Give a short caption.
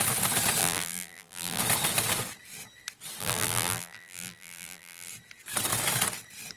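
Motorized Lego Technic Extreme Adventure driving on its tracks: a Power Functions XL motor whirring through the plastic gear train with a rattling clatter.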